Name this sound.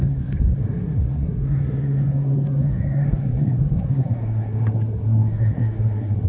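vehicle engine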